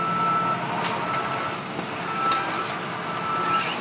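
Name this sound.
reversing alarm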